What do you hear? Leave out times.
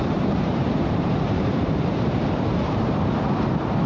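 Steady road and wind noise of a car driving at highway speed.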